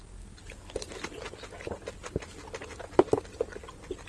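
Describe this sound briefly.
Crisp pani puri shells and small glasses being handled as the puris are dipped and filled with flavoured water, played back at triple speed. Scattered sharp clicks and crackles.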